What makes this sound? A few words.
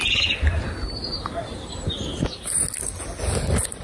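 bird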